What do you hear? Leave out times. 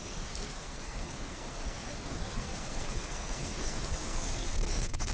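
Outdoor ambience track: a steady rushing hiss that grows louder.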